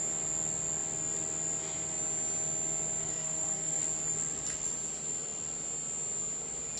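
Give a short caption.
Stirling cryocooler and the PC's cooling fans running steadily in a metal server case: a low hum with several steady tones and a constant high-pitched whine. The builder puts this high harmonic noise down to the cooler's H-bridge drive, which makes its 500 Hz sine wave by switching at about 7.8 kHz.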